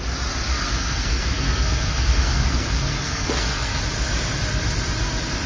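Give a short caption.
Motor-driven paddle wheels of a small robot boat churning pool water: a steady splashing hiss over a low hum, with a few faint clicks.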